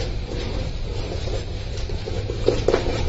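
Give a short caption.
Shaving brush swirled over a lathered face and beard stubble, making soft, irregular scratchy brushing strokes as the lather is worked back on.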